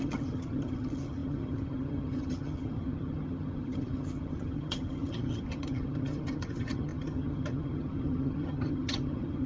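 A small paper carton of coffee drink handled by hand: shaken, with light clicks and rustles near the start, then its plastic screw cap twisted open, with sharp single clicks about four and a half and eight and a half seconds in. A steady low hum of room noise runs underneath.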